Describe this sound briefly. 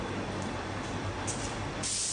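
Pattern paper and a clear plastic ruler being handled on a cutting mat.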